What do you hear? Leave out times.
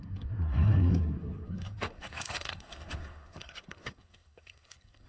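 Metal clinks, knocks and scrapes as a riding mower's transmission is worked up into its mount under the rear frame.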